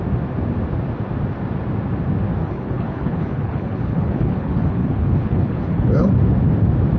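Steady, loud wind rumble buffeting the camera's microphone on an open beach, with no distinct events; a voice says "well" near the end.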